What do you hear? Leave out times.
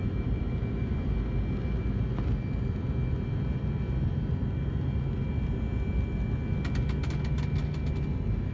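Airbus A318's CFM56 jet engines at reduced takeoff thrust, heard inside the cabin: a steady deep rumble with a high, even fan whine over it through takeoff and climb-out.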